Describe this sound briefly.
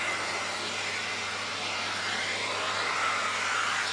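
Philips PowerPro Compact 1900 W bagless canister vacuum cleaner running at maximum suction, a steady loud rush of air and motor whose tone rises and falls as the narrow nozzle on the hose is moved about.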